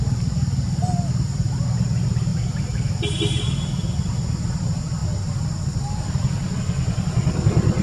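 A motor vehicle engine running steadily at idle, with insects droning steadily at a high pitch behind it. A short sharp high-pitched sound cuts in once a little over three seconds in.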